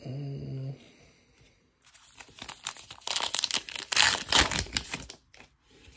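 A trading-card pack wrapper being torn open and crinkled in the hands, a dense crackling that is loudest midway, as the cards are pulled out.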